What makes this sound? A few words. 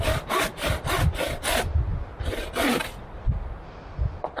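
hand saw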